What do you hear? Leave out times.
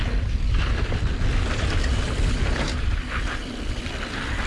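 Wind rushing over an action camera's microphone on a mountain bike riding downhill, with the rumble of tyres rolling over the dirt trail.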